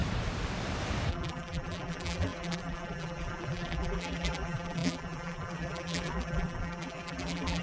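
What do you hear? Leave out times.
Fast-flowing floodwater rushing and churning into whitewater as a steady, loud wash of noise, with wind buffeting the microphone.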